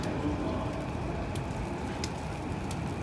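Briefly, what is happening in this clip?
Steady outdoor city ambience in falling snow.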